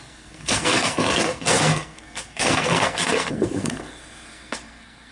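Hand rummaging among clay-sculpting tools on a tabletop: about three seconds of clattering and rustling, then one light click near the end.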